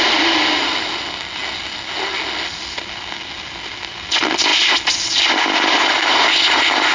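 Sokol 308 transistor radio's speaker hissing with static as it is tuned, the noise swelling and fading, loudest for the last few seconds before it cuts off suddenly near the end.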